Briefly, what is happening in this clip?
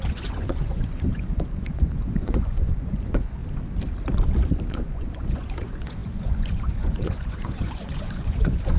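Wind noise on the microphone with small waves lapping and splashing against a kayak hull, a steady low rumble broken by many small irregular splashes.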